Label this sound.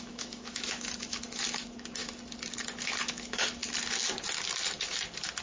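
snack wrapper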